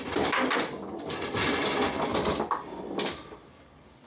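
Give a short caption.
Foosball being played on a wooden table: the ball and plastic players clacking, with rods knocking and sliding, in several busy bursts separated by short lulls.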